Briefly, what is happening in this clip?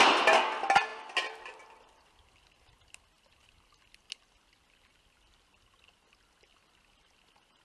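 Four revolver shots from a Taurus Judge firing .45 Long Colt.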